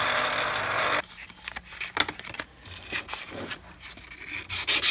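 A 1-inch belt sander grinding the edge of a steel chisel, a steady rasping hiss that cuts off abruptly after about a second. Faint rubbing follows, then near the end sandpaper rubbed by hand over the chisel in quick, rhythmic back-and-forth strokes.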